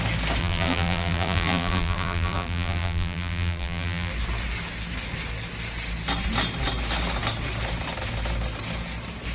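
Chairlift running, heard from a seat on it: a steady low hum with light mechanical rattling, and a short cluster of clicks about six seconds in.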